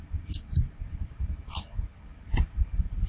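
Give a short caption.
Computer mouse clicking: a dozen or so short, sharp clicks at irregular intervals, several coming in quick pairs.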